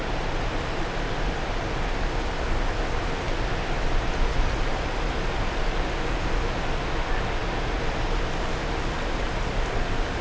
Soundscapes > Urban
Subject : Date YMD : 2025 August 11 Early morning : Location : Albi 81000 Tarn Occitanie France. NT5 with a omni capsule (NT5-o). Weather : 24°c ish 60% humidity clear sky, little to no wind (said 10km/h, most locations I was was shielded) Processing : Trimmed and normalised in Audacity.